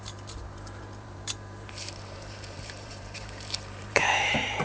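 Small light clicks and taps of tweezers handling the thin metal shield of an iPhone 6 logic board, then a short, louder rasping noise about four seconds in, over a steady low hum.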